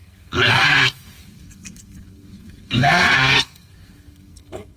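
Goat doe bleating loudly twice while straining in labour to deliver a breech kid, each call about half a second long, the second about two seconds after the first.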